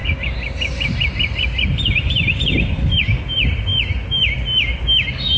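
Wind rumbling on the microphone while a songbird sings a quick run of short repeated chirps that slows, about one and a half seconds in, into separate down-slurred notes about two a second.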